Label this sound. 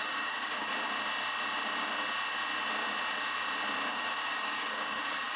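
milling machine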